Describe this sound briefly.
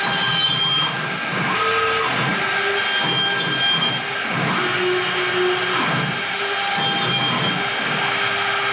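CNC router spindle running with a steady high whine as a 1/4-inch end mill plunges into and clears pockets in red cedar.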